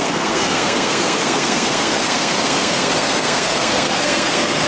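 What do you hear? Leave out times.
Steady rushing hiss of a small waterfall and stream.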